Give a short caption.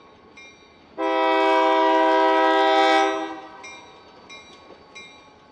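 Diesel locomotive horn sounding for a grade crossing.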